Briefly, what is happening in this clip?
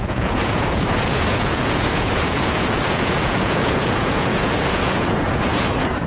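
Wind buffeting an action camera's microphone during a fast downhill mountain-bike descent, mixed with the bike's tyres on the dirt trail and occasional knocks from the bike over bumps.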